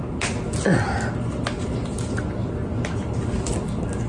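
Handling of a bundle of cloth handkerchiefs fastened together with a tag. There are three sharp clicks in the first second, then a few faint ticks over quiet room tone.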